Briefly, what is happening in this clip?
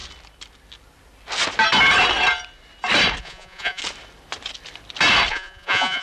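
Sword blades clashing in a fight: about five loud ringing metallic clangs, two of them drawn out into a longer scraping ring.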